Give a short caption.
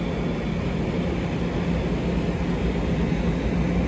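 Departing Capitol Corridor passenger train, its bilevel California Car coaches rolling past on the rails with a steady low hum.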